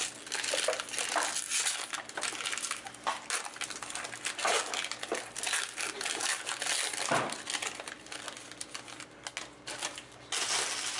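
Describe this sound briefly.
Foil-lined wrapper of a hockey card pack being torn open and crinkled by hand, an irregular crackling with sharp little snaps as the cards are pulled out.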